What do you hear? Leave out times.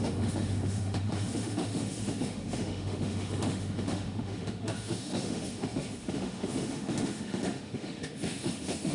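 Diesel locomotive approaching and running past close by.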